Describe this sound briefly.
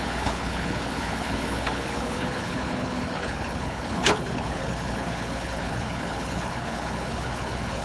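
Caterpillar E120B hydraulic excavator's diesel engine running steadily under working load while it digs and loads earth, with a held tone that wavers slightly.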